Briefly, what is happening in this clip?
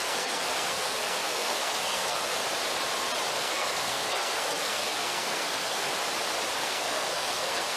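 Steady rushing of river water, an even hiss that does not change.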